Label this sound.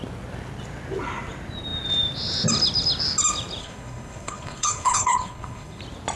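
puppy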